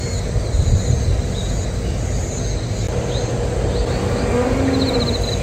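Insects, crickets among them, chirping in repeated short high trills over steady low background noise.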